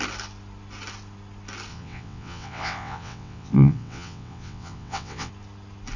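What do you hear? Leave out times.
Crunchy Calbee Jagarico potato snack sticks being bitten and chewed, a string of irregular small crunches.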